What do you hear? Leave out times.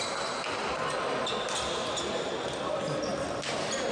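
Basketballs bouncing on a hardwood court with sharp, scattered thuds, mixed with short high-pitched sneaker squeaks and voices murmuring in a large sports hall.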